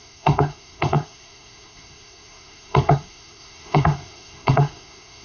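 Computer mouse button clicked five times at uneven intervals, each click a quick double tick of press and release, over near silence.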